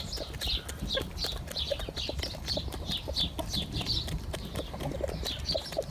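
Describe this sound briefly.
Exchequer Leghorn chickens clucking softly as they peck grain from bare earth, with scattered sharp taps.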